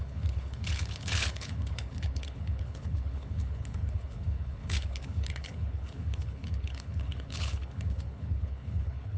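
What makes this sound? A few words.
plastic bag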